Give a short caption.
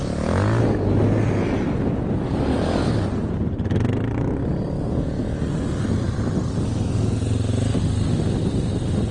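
ATV (four-wheeler) engines running and revving as the quads spin their wheels in snow on ice.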